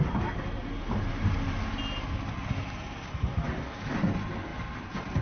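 Green coconuts being handled and tossed onto a pile, giving several dull knocks (the loudest about four seconds in), over a steady low rumble.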